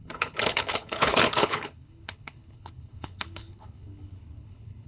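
Clear plastic blister packaging of toy action figures crinkling as it is handled, loudest in the first two seconds, followed by a string of light clicks and taps of hard plastic figures being handled.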